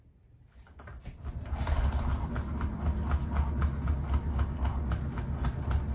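Hand-spun paint-pouring turntable spinning up under a wet acrylic pour: it starts about half a second in, then runs with a low rumble and a regular clicking, about three to four clicks a second.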